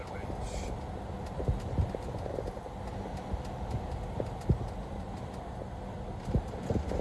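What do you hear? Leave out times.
Cab noise of a vehicle driving on a wet highway: a steady low rumble of engine and tyres on the wet road, with many irregular clicks and knocks.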